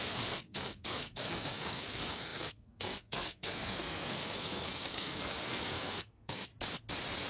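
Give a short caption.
Factory nitrogen holding charge hissing out of a ductless mini-split indoor unit's refrigerant line as the flare cap is loosened: a steady, loud rush of escaping gas, broken by several brief silent gaps. Pressure coming out is the sign the evaporator held its charge and has no leak.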